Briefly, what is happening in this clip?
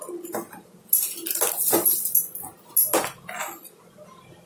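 A ladle clinking and scraping in a steel bowl of batter.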